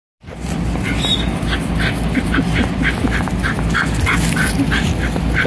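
Puppies whimpering and yipping in a string of short, high squeaks, about three a second, over a steady low rumble.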